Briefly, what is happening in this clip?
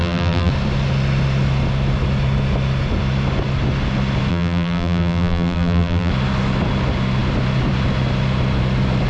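Motorcycle engine running at a steady cruising speed under a rush of wind noise.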